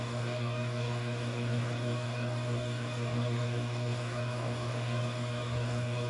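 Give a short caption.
Metal lathe running steadily.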